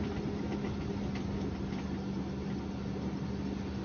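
A vehicle's engine running at a steady, even pitch while driving along a street, with road and wind noise underneath.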